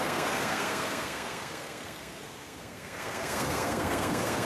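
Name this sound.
water splashing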